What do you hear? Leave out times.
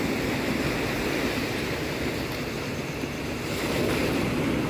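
Sea waves washing ashore.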